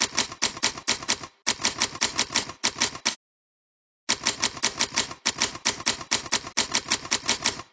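Manual typewriter keys striking in quick runs of about six a second, with short breaks between words and a pause of about a second a little before halfway.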